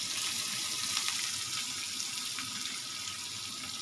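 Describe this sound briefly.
Chopped onions dropped into hot oil in a frying pan, sizzling.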